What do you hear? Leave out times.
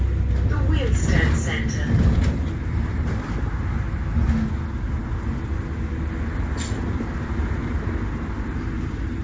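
A moving road vehicle heard from inside.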